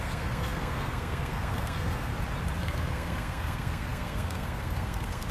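Kittens chewing and lapping canned tuna from a plate: many quick, small wet clicks and smacks over a steady low background hum.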